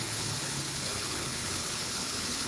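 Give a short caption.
A machine running steadily.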